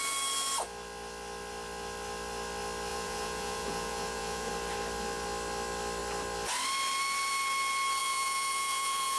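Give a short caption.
Hand-held power tool running as the radiator's mounting bolts are backed out.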